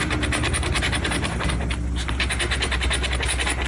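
A coin scratching the latex coating off a paper scratch-off lottery ticket in rapid, even strokes.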